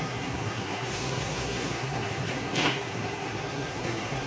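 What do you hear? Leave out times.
Steady whirring hum of a kitchen range hood fan.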